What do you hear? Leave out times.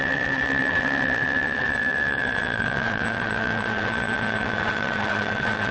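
HobbyKing Sky Eye RC plane's electric motor and pusher propeller running in cruise flight, a steady whine heard from the onboard camera.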